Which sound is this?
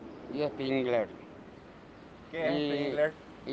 Speech > Conversation / Crowd
Vendedor de hortalizas Asuncion
Vocal sound. Street vendor offering fruits and vegetables.
south, america, paraguay, Street, field, asuncion, recording